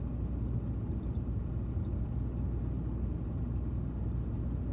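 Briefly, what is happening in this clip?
Ford Cargo 712 light truck's diesel engine running steadily at highway cruise, a constant low drone with road noise.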